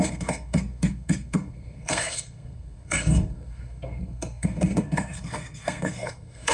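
A utensil stirring salt into pureed plum tomatoes in a bowl, clicking against the bowl about four times a second, with a few louder knocks about two, three and six seconds in.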